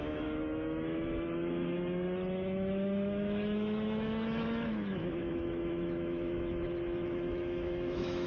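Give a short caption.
Two-stroke motorcycle engine under way.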